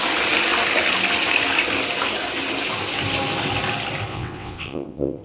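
Flushing toilet: water rushes from the cistern into the bowl in a steady swirl, then dies away about four and a half seconds in, with a few brief gurgles as the bowl settles.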